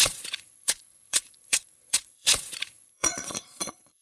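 A series of six sharp cracking impacts about half a second apart, the first and fifth the loudest, then a short rattling clatter with a bright ringing edge near the end.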